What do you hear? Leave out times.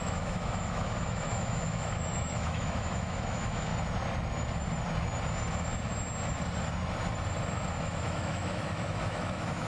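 Caterpillar 825 pad-foot compactor's diesel engine running under load, a loud, steady heavy rumble.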